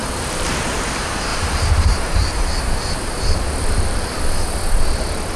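Insects buzzing in the surrounding vegetation: a faint high buzz pulsing about twice a second, over a low steady rumble.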